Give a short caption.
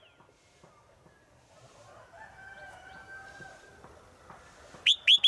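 Red-whiskered bulbul calling.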